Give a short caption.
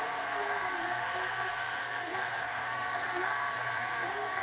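Conair handheld hair dryer running steadily, its airflow with a constant motor whine.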